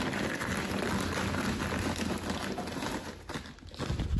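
Rustling and crinkling of things being handled and shifted about, with scattered small clicks; it dies down about three and a half seconds in.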